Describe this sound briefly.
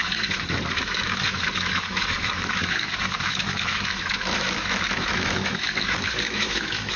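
Electric orbital polisher buffing clearcoat on a motorcycle fairing panel, heard sped up.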